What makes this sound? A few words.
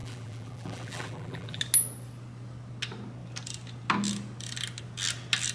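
ratchet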